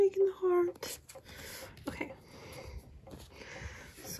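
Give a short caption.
Clear plastic shrink wrap being torn and crinkled off a CD album.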